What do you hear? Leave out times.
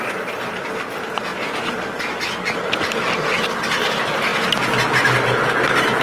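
Model railway train running along the track, its wheels rattling on the rails with occasional sharp clicks.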